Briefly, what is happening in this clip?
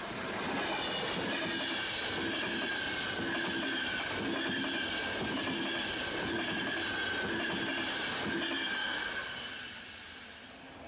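An electric passenger train approaches and passes close at speed.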